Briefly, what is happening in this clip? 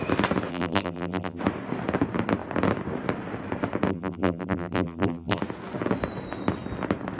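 A continuous barrage of New Year's Eve fireworks, with many bangs and crackles overlapping without a break.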